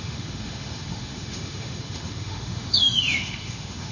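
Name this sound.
animal call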